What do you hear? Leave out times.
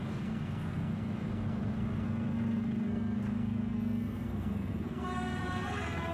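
Steady traffic noise from a busy multi-lane highway.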